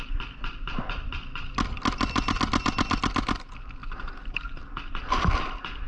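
Paintball marker firing a rapid burst of about eight shots a second for roughly two seconds, with scattered single shots before and after it and a louder shot near the end.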